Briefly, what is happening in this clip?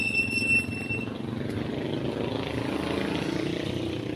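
Motorcycles and other vehicles running past on the street close by, a steady low engine rumble.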